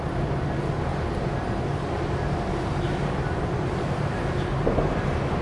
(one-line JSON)
{"title": "Jianguo S. Rd., Changhua City - Traffic sound", "date": "2017-02-15 14:21:00", "description": "Next to the railway, The train runs through, Traffic sound\nZoom H2n MS+XY", "latitude": "24.09", "longitude": "120.55", "altitude": "24", "timezone": "GMT+1"}